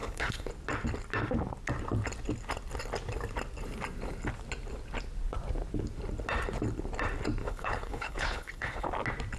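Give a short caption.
Close-miked chewing and mouth sounds of someone eating gumbo with rice: a continuous run of soft clicks and smacks, busier in stretches.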